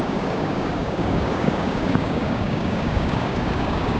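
Whitewater rapids rushing steadily over rock.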